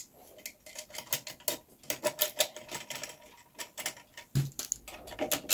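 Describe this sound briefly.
Irregular light clicks and taps of small parts being handled as a plastic spark guard and its screws are fitted to a bench grinder.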